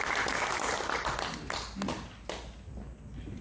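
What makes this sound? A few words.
applause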